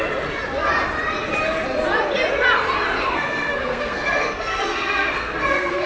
Porte Saint-Denis, Paris, France - Children in a playground
In the Jardin Saint-Lazare school, young children are playing in a large playground during the lunchtime.
2 May 2017, 13:15